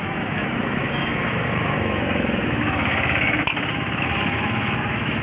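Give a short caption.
A steel ladle scraping and stirring noodles around a large metal wok, with a few sharper knocks of the ladle on the wok, over a steady roar of background noise.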